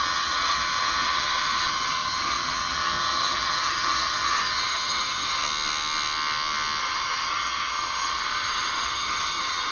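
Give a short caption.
Electric hair clippers buzzing steadily as the blade trims a beard along the neck and jaw.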